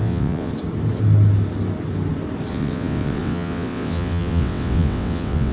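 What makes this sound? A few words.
bird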